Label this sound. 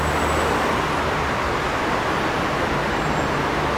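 traffic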